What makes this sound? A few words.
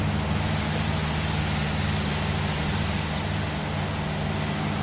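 diesel engine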